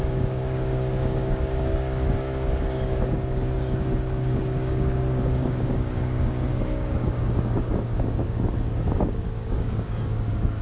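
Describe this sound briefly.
Small boat's engine running steadily under way, with a few brief knocks.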